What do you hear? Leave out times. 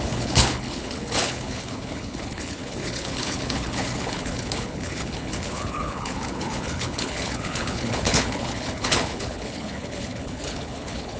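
Steady store background hum with a shopping cart rolling, and a few sharp clicks and rattles now and then from the cart.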